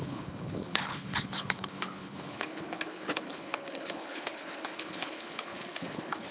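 Kitchen knife chopping a tomato on a cutting board: a run of irregular sharp taps of the blade against the board, with faint steady tones underneath.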